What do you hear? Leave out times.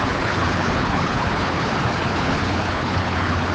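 Ocean surf breaking in a steady wash, with a few faint short bird calls.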